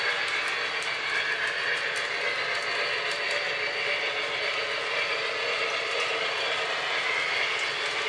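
Lionel O-gauge model freight train running at speed: a steady rumble and rattle of wheels on three-rail track, with faint clicking.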